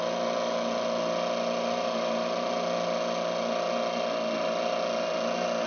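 Small boat's outboard motor running at a steady speed with the boat under way: a constant, unchanging engine hum.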